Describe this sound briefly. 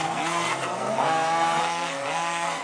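Several radio-controlled model racing cars lapping together, their small engines revving up and down so the pitch rises and falls constantly as they accelerate and brake around the cones.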